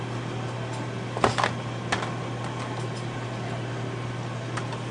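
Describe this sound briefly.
Steady low mechanical hum of kitchen equipment.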